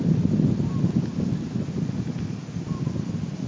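Low, gusty rumble of wind buffeting the microphone.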